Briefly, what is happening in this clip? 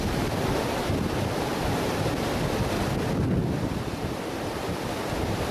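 Airbus A320-214's CFM56 turbofan engines on landing approach: a steady, broad rushing roar, with wind buffeting the microphone underneath.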